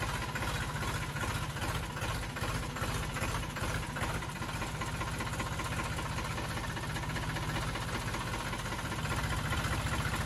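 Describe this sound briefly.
Tractor's diesel engine running loud and steady as the tractor is driven out.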